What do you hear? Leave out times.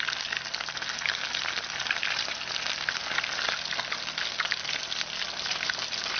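Filled corn-tortilla tacos deep-frying in hot oil in a cast iron skillet: a steady, dense sizzle full of small crackling pops.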